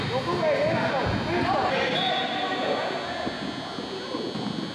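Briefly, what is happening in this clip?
Sounds of a basketball game in a gym hall: a ball bouncing on the hardwood floor amid shouting voices of coaches and spectators.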